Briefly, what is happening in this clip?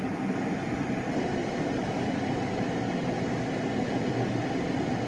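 Freight train cars rolling steadily past on the rails, an even rumbling noise with a low hum under it.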